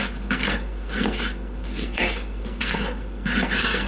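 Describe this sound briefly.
A string of separate kitchen handling sounds: knife cuts through bananas onto a wooden cutting board, and ingredients dropped and tipped into a plastic blender jar, with short taps, knocks and rustles one after another.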